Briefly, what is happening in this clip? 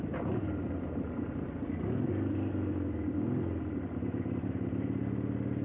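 1965 Harley-Davidson XLCH Sportster's Ironhead V-twin running on the road, its pitch climbing as it pulls and dropping back at each gear change, several times over. The valvetrain clacks over the exhaust.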